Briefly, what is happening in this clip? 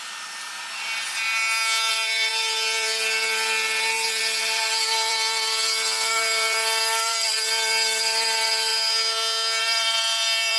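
Compact trim router cutting a shallow hinge mortise into plywood.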